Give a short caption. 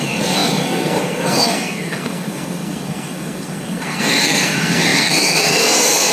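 Electric ducted fan of an E-Flite F-16 Viper 80 mm model jet whining as it taxis.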